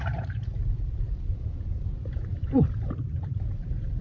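A man's short exclamation, falling quickly in pitch, about three seconds in, over a steady low rumble.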